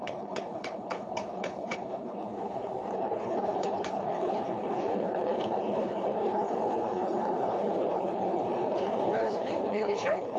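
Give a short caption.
Hand hammer forging red-hot wrought-iron tong stock on the anvil.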